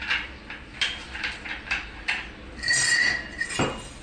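Small metal parts clinking and clattering as they are handled by hand, with a brief ringing metallic scrape about three seconds in and a sharp knock just after.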